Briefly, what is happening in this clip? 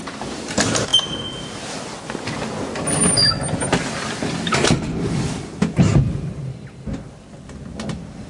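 Small old traction elevator cab travelling between floors. Sharp clicks and knocks come early on.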